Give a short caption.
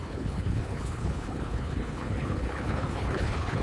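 Motorcycles riding along a road, their engines a low rumble under heavy wind buffeting on the microphone of the moving bike.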